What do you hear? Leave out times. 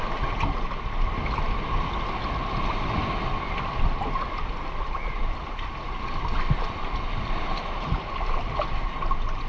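Seawater sloshing and lapping with irregular splashes as a man wades chest-deep, heard close to the water's surface.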